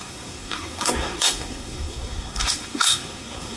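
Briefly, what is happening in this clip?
Two pairs of sharp metallic clicks from a Canik 9mm pistol being loaded and made ready.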